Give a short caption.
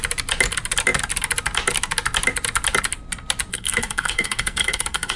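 Steady, fast typing on clicky mechanical keyboards, a dense stream of sharp key clicks.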